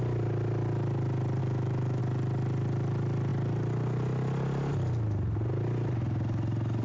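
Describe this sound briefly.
Honda Monkey 125's single-cylinder engine running under way on the road, its note slowly climbing with speed.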